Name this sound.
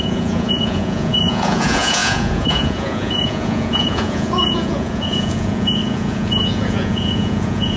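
forklift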